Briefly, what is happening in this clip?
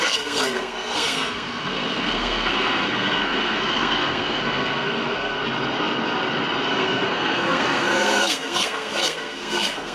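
NASCAR K&N Pro Series West stock cars' V8 engines at racing speed.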